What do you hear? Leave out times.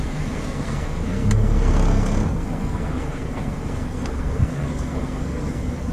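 Small river boat under way, its motor running steadily under a rush of wind on the microphone and water noise.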